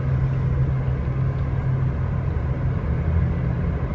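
Car engine idling: a steady low hum with light outdoor noise over it.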